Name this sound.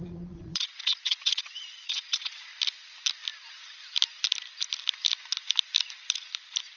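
spray can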